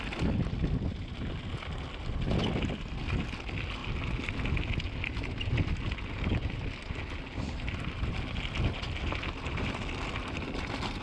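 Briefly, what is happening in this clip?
Wind buffeting an action camera's microphone over the rumble of mountain-bike tyres on a rough trail.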